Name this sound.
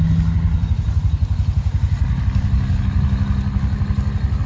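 engine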